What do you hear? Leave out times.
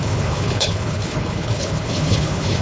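Shallots and a ground chili-garlic spice paste with dried shrimp sizzling in hot oil in a pan, stirred with a spatula that scrapes and knocks against the pan now and then. Under it runs the steady low hum of a kitchen smoke extractor.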